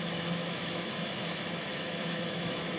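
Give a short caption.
John Deere tractor and a forage harvester running steadily while chopping corn.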